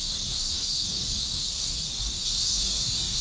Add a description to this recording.
in the Park, Cicada cry, traffic sound, Retired elderly and women